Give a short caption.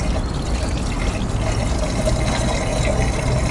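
Water poured from a bucket into the priming port of a portable petrol-engine fire pump, trickling and splashing into the pump casing to prime the suction line and keep air out.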